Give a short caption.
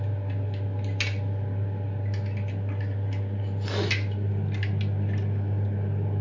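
Plastic concealed-cistern fill valve handled in the hand.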